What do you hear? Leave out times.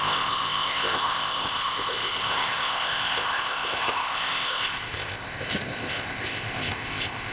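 Power screwdriver running in three long stretches as self-tapping screws are backed out of a car's plastic wheel-arch liner. Between the runs come a quick series of clicks and a few light knocks.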